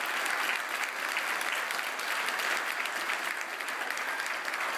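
A congregation applauding: many hands clapping in a steady, sustained round of applause.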